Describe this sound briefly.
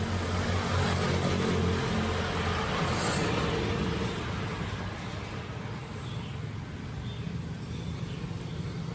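Road traffic running past.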